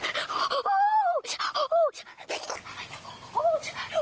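Quick, breathy panting, then a string of short high whining cries that rise and fall in pitch: one longer cry about a second in, two quick ones around the middle and another near the end.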